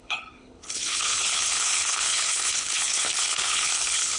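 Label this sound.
sizzling food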